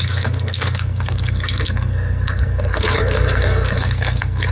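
Plastic Hostess Zingers wrapper crinkling and crackling in quick, irregular little clicks as it is pulled open and handled to get the cake out.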